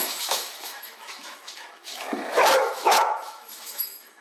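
Dogs barking in bursts while rough-housing in play, loudest about two and a half seconds in.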